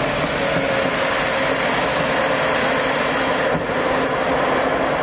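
Test rocket's motor firing on the launch pad, a loud, steady rushing roar with a faint hum beneath it and a brief dip about three and a half seconds in. The rocket is not lifting off: a failed launch attempt.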